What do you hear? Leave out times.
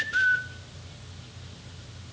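A person whistling by mouth in short catcall-style bursts.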